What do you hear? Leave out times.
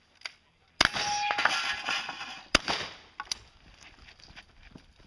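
Gunfire from elsewhere on the range.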